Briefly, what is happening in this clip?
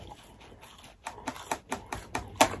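Eating and food-handling sounds.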